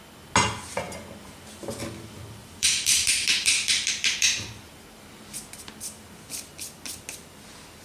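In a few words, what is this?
hacksaw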